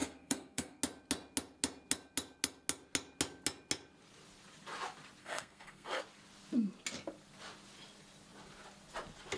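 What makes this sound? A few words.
hammer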